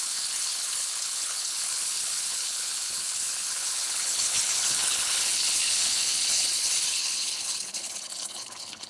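Broth poured into a hot enamelled cast-iron pot of oil-browned cabbage rolls, hissing and sizzling loudly as it hits the hot oil and flashes to steam. The hiss swells to its loudest around the middle, then dies down about seven and a half seconds in to a scattered crackle.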